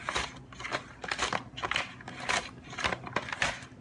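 A lemon being sliced on a plastic Tupperware mandolin: the hand guard holding the lemon is pushed back and forth over the blade in quick strokes, about two a second, each a short scraping cut.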